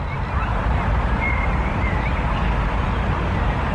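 Outdoor background noise: a steady low rumble with a faint, brief high bird call about one and a half seconds in.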